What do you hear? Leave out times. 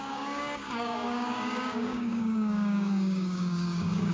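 Hillclimb race car engines at full throttle.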